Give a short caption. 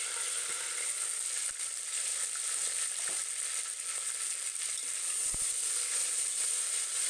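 Green chillies and onions sizzling in hot oil and ghee in an aluminium pressure cooker: a steady high hiss with scattered small crackles and clicks.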